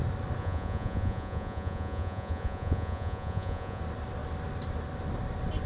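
A tracked soil-nail drill rig running steadily: a low engine drone with a thin steady whine above it, and a few faint high ticks in the second half.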